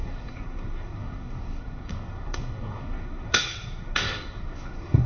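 Metal serving spoon clinking against ceramic plates a few times, the loudest clink near the middle, followed by a dull thump near the end. A steady low hum runs underneath.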